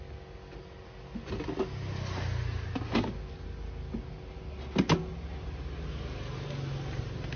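Tefal EY2018 air fryer being set and switched on: sharp clicks and knocks from its dials and basket, the loudest a quick double knock about five seconds in. A low steady hum of the fan running comes in about two seconds in.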